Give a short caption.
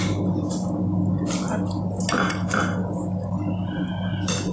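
Metal spoon knocking and scraping against a bowl and plate while eating, about ten short light clinks, over a steady low hum.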